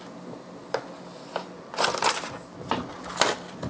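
Paper release liner of a 3M adhesive-backed build sheet crackling and rustling as it is peeled off and handled, in a run of short, irregular crinkles.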